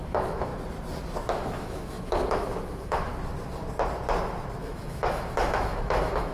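Chalk writing on a chalkboard: about a dozen short, irregular taps and scrapes as words are written out.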